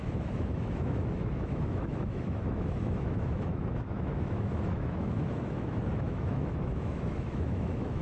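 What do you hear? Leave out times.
Steady wind rumble buffeting a GoPro Hero 5 Black's microphone on a motor scooter riding at about 40 to 45 km/h, with road noise from the ride beneath it.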